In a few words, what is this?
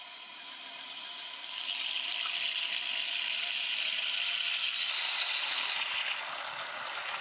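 running water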